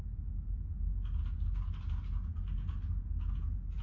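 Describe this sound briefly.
Domestic cat purring as a steady low rumble.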